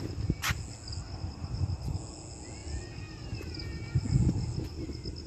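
Crickets chirping in a steady high trill, over a low rumble and a couple of sharp clicks in the first second.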